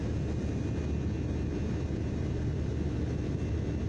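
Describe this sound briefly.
Airliner cabin noise in flight: a low, steady roar of jet engines and airflow heard inside the cabin at a window seat.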